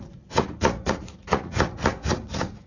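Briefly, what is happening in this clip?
Kitchen knife slicing long green onions on a cutting board.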